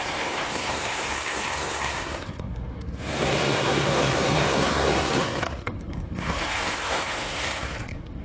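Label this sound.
power ratchet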